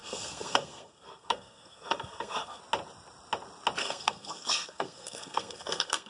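A dog's claws scraping and tapping on a plastic edge as it paws at it, giving irregular clicks, knocks and scrapes.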